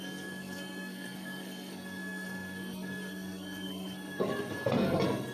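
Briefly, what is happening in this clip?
Steady low hum of the foundry furnaces' air blower.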